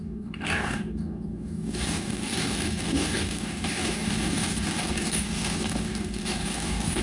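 Plastic bag crinkling and rustling as shelled fresh corn kernels are tipped from it into a glass blender jar, with a short knock about two and a half seconds in, over a steady low hum.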